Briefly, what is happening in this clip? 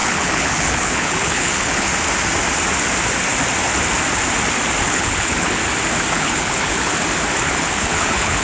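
Mountain stream rushing over rocks and small cascades, a steady rush of water.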